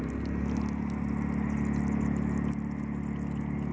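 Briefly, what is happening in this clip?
A small engine running steadily with a droning hum.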